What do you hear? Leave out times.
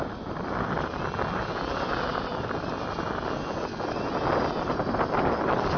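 Wind buffeting the microphone in gusts.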